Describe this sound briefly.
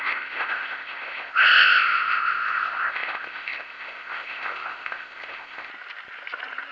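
Crunching and rustling of dry fallen leaves on a forest path.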